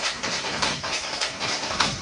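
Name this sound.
drum ensemble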